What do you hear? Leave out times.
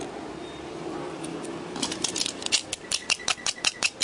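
Low background noise.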